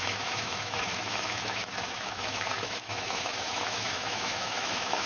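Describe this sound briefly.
Fresh coriander leaves sizzling steadily in hot oil in a pan, with a wooden spatula stirring through them.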